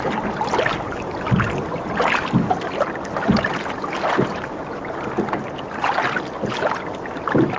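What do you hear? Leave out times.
Water slapping against the hull of a Duffy electric boat under way: irregular splashes and knocks over a steady wash of water.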